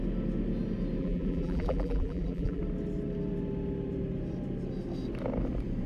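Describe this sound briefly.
JCB 541-70 Agri Pro telehandler's diesel engine running steadily under load while the boom and bucket are worked, its pitch rising and falling.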